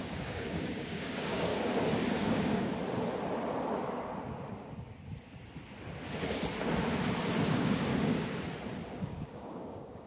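Surf breaking on a shingle beach in a heavy swell: two waves swell up and die away about six seconds apart, the second breaking suddenly about five and a half seconds in. Wind buffets the microphone with a low rumble.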